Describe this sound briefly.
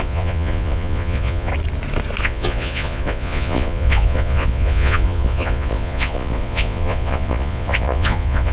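Close-miked chewing and wet mouth sounds of a person eating rice and dal by hand, a constant run of small smacking clicks.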